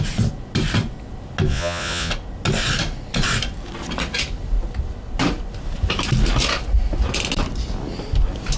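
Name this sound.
handling noise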